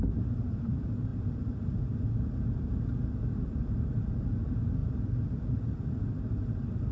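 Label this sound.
windshield wiper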